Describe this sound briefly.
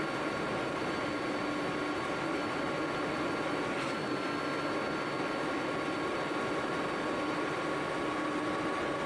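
Traxxas Summit RC truck's electric motor and drivetrain whining steadily over gravel-road tyre noise, carried by the truck's onboard FPV video link.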